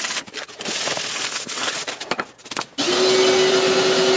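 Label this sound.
rubbing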